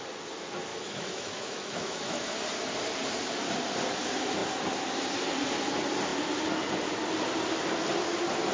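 Keihan electric commuter train pulling out of the platform, its motor whine rising slowly in pitch as it picks up speed, getting steadily louder.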